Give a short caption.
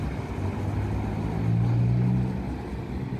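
Road traffic going by: a steady hum of vehicle engines.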